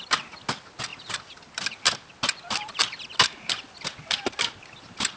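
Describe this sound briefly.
Chickens clucking inside a wire-sided coop.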